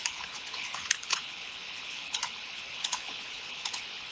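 Irregular clicking of a computer keyboard and mouse, single clicks and quick pairs a few times a second, over a steady background hiss.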